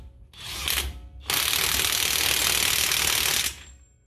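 Cordless DeWalt XR impact wrench hammering on a differential pinion nut: a short burst about half a second in, then a steady run of about two seconds that stops abruptly. The nut is being driven down to crush the pinion's crush sleeve and set the bearing preload.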